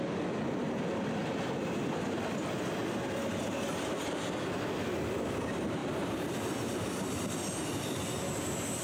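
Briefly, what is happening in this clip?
Double-stack intermodal freight train rolling past close by: a loud, steady rumble and rattle of wheels and cars on the rails.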